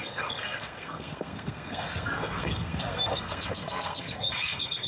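Waterfowl calling at the water's edge. From about three seconds in, a small bird gives a rapid run of high, evenly spaced chirps. Underneath is rumble from wind and the phone being handled.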